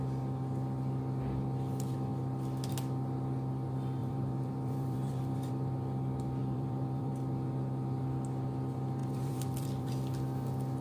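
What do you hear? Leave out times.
A steady low electrical hum, with a few faint clicks and brief squeaks from plastic craft wire being handled and pulled through a knot.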